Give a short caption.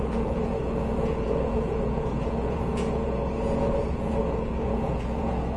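Steady running rumble and hum inside a moving train carriage, with faint clicks here and there.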